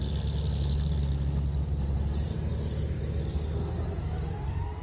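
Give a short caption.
Loaded six-wheel dump truck's diesel engine running steadily under load as it climbs a steep dirt haul road.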